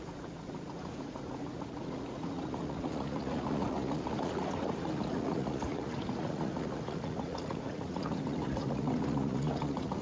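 Small boat's outboard motor running with a steady hum that wavers a little in pitch, under water sloshing and bubbling around the hull.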